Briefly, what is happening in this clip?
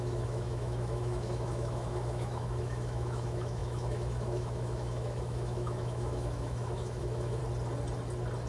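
Reef aquarium running: water trickling and pouring under a steady low hum.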